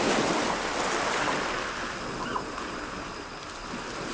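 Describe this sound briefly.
Ocean surf breaking on a sandy beach.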